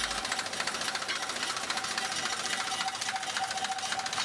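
Narrow-gauge diesel locomotive's engine idling with a rapid, steady clatter and a steady whine running through it.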